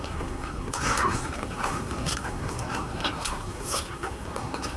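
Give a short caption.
Two people eating fast, chewing roast pork and slurping rice vermicelli noodles, with frequent sharp clicks of chopsticks and mouth sounds. Several longer slurps stand out.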